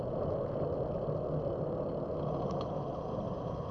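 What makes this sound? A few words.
wind noise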